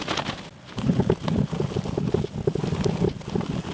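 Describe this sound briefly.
Cotton rag rubbed briskly over a leaded stained-glass panel, buffing off dried finishing wax: a dense, scratchy rubbing that starts abruptly and swells and fades with the strokes.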